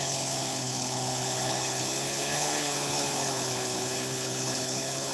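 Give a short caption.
Small petrol motor tiller (motocultivador) running steadily while its tines dig the soil to form a basin around a tree trunk.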